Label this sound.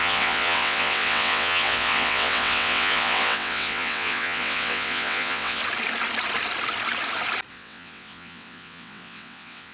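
stream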